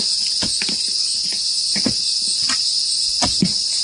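Steady high-pitched chorus of insects, with a few scattered short knocks; the loudest knock comes about three and a half seconds in.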